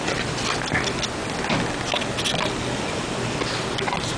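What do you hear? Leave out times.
Light handling noise: about a dozen irregular small clicks and taps as small objects are picked up and moved about on a hard surface.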